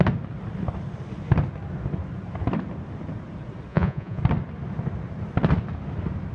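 Aerial fireworks shells bursting: about seven sharp bangs at uneven intervals, over a steady low rumble.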